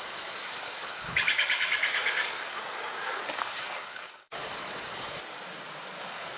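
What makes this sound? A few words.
songbird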